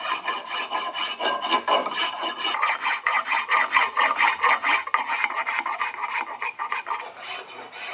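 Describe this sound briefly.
A spokeshave shaving a wooden baseball bat handle by hand.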